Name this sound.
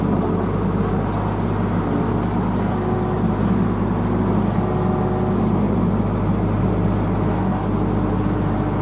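backhoe loader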